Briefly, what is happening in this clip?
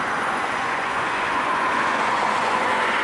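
Road traffic: cars passing one after another, a steady hum of tyres and engines that swells as each goes by, with a faint steady high tone underneath.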